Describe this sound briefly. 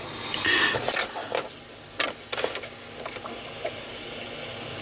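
A BBC Microcomputer System Data Recorder cassette deck being handled: a scattering of sharp clicks and knocks from its keys and mechanism, over a faint steady hum.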